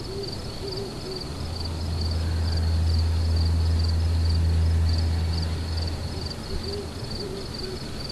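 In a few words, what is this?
owl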